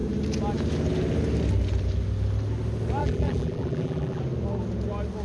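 Road traffic at a street corner: motor vehicle engines running with a steady low drone.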